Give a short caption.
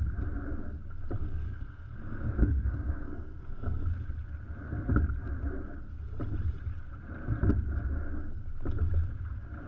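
Single racing scull under way at a steady rowing rhythm.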